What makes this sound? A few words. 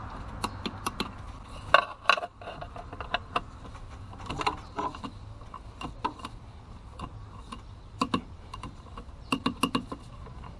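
torque wrench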